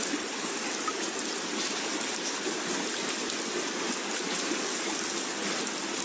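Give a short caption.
Steady, unchanging rushing water sound like heavy rain, the background bed of a subliminal affirmation track.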